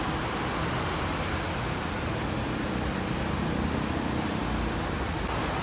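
Steady low drone of vehicle engines and traffic.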